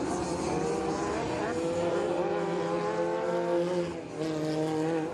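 Pro Lite short-course off-road race truck engines running on a dirt track, one engine note climbing as it accelerates, dropping out briefly about four seconds in, then pulling up again.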